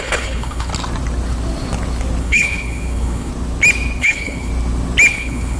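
Duck call whistle blown to imitate teal. It opens with a loud quick run of short notes, then gives four single short, high peeps spaced about a second apart.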